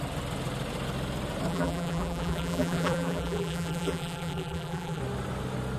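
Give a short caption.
John Deere tractor's three-cylinder diesel engine running under load while pulling a fully loaded trolley.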